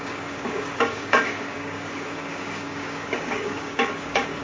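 A spatula stirring chicken achari in a cooking pan, knocking and scraping against the pan about six times, several knocks in quick pairs, over a steady sizzle of the simmering curry.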